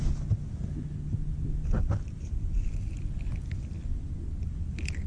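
Low rumble of wind buffeting the microphone, with a steady low hum through the first second or so. Two sharp handling clicks, about two seconds in and near the end, come from unhooking a small yellow perch by hand.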